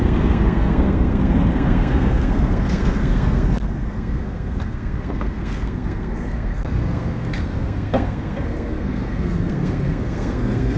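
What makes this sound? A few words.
traffic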